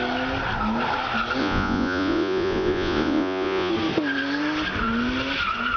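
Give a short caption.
BMW E36 M3's 3.0-litre S50B30 straight-six engine revving up and down repeatedly as the car drifts sideways, with a wavering high tyre squeal running underneath.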